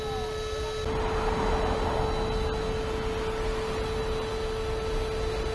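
Electric air pump inflating an inflatable boat, running with a steady whine over a rush of air that gets louder about a second in.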